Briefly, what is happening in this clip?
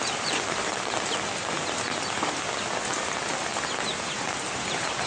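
Steady rain falling, a dense even hiss with many small drop ticks throughout.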